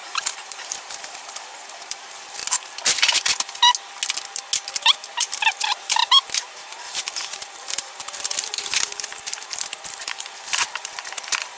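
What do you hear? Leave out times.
Sped-up time-lapse sound of a 26cc two-stroke trimmer engine being taken apart by hand: a quick, irregular run of clicks, knocks and rattles from a ratchet spanner and the plastic housing, with short squeaky chirps among them. A faint steady hum runs underneath.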